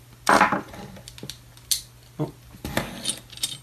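A screwdriver and small metal parts knocking on a wooden workbench: a sharp knock about half a second in, then a few lighter clicks and a short clatter near the end as the metal cassette-deck chassis is picked up and handled.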